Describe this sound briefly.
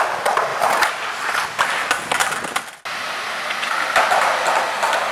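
Skateboard wheels rolling loudly over rough concrete, with many sharp clacks and knocks of the board against the ground.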